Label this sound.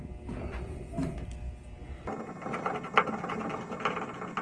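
handling noise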